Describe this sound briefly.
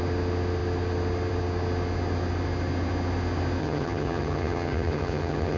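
Inside the cabin of a Boeing 717 in flight, seated beside its rear-mounted Rolls-Royce BR715 turbofans: a steady loud engine drone, mostly a deep hum, with a few steady tones above it, one of which fades in and out.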